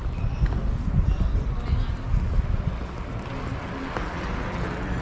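Outdoor street ambience: an uneven low rumble of wind on the microphone, with faint distant voices.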